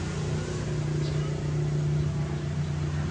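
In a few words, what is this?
engine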